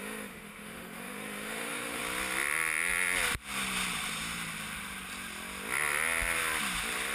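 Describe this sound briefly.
Dirt bike engine heard from on board, revving up and falling off again and again as the rider accelerates and backs off around the motocross track, with many sharp knocks throughout.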